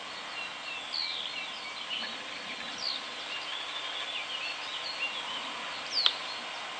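Small birds chirping and twittering in a busy morning chorus over a steady background hiss, with one louder, sharp downward-sweeping call about five and a half seconds in and a brief click soon after.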